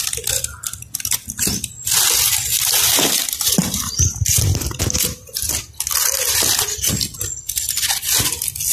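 Dry banana leaves and twigs rustling and crackling as they are crumpled and pushed under a pot to build a fire, in irregular bursts with several sharp snaps.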